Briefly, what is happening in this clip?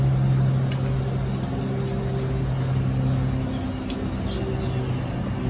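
A steady low mechanical hum.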